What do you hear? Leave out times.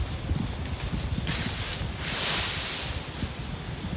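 Footsteps scuffing and trampling through dry leaf litter on a forest floor, irregular crunching and rustling of leaves throughout.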